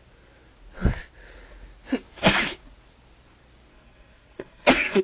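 A person sneezing over and over in a fit, about four sneezes a second or two apart, each a sudden loud blast. The sneezer puts the sneezing down to an allergy to something unknown.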